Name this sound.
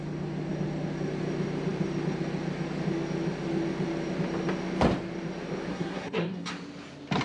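machine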